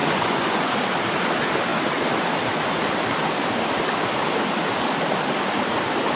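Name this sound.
creek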